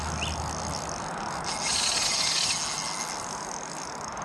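Light spinning reel's drag giving faint short spells of ticking, about two seconds in, as a big dusky flathead pulls line, over a steady outdoor hiss.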